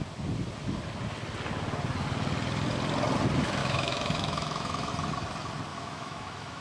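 A motor vehicle passing by on a road, its engine and tyre noise swelling to a peak about three and a half seconds in and then fading away.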